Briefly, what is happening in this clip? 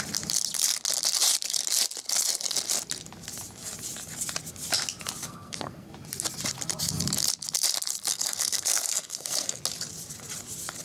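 Foil trading-card pack wrappers crinkling and tearing open, with the rustle and clicking of the cards being handled and flipped through.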